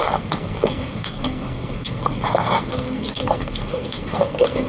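Close-up eating sounds of lot, a dessert of green rice-flour noodles in coconut milk, taken from a metal spoon: wet slurps and chewing, with a few sharp clicks of the spoon.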